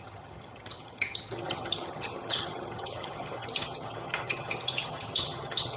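Chana dal vadas deep-frying in hot oil in a steel pan: an irregular sizzling crackle with sharp pops, growing busier about one and a half seconds in as another vada goes into the oil. A low steady hum starts at the same point.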